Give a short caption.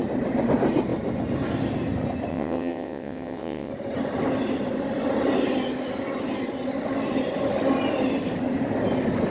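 Double-stack freight well cars rolling past close by.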